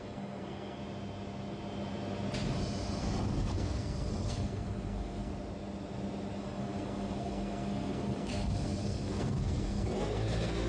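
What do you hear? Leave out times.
DPF cleaning machine at work, spraying inside its steel cleaning chamber. It starts with quieter, uneven spraying and two surges.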